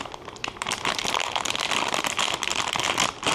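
Plastic packaging crinkling and crackling as a bagged PCIe power adapter cable is handled and unwrapped: a dense run of irregular crackles, louder in the second half.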